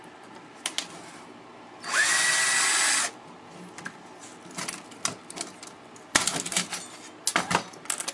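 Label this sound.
power drill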